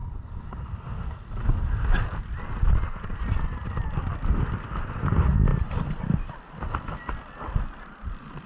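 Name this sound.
wind noise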